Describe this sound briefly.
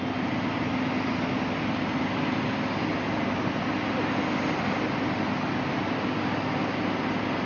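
Mobile crane's diesel engine running steadily under load with a constant low drone while it holds and swings a suspended load.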